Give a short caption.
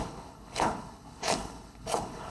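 Chef's knife slicing a leek into julienne strips on a plastic cutting board.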